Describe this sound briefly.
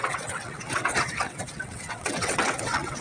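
Boom truck heard from its open cargo bed while driving down a rough dirt track: the engine runs under a dense, irregular rattling and clattering of the metal bed, the loose planks and the hanging crane gear.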